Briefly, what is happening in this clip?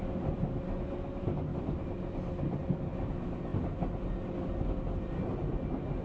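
Running noise inside a motor car of a Tokyu 8500 series electric train at speed: a steady traction motor and gear hum over the rumble of the wheels, with scattered clacks as the wheels cross rail joints.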